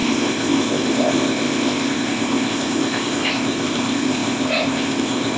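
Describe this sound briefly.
CNC milling machine running steadily as a small end mill takes a finishing pass around a bowl-shaped mould cavity in metal.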